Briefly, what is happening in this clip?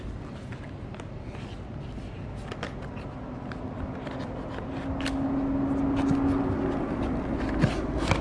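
Hands handling a cardboard box, paper inserts and a cable: scattered clicks, taps and rustles.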